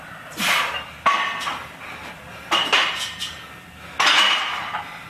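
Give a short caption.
A lifter's hard, forced breaths during heavy barbell back squats, with metal clanks and clinks from the loaded barbell and iron plates.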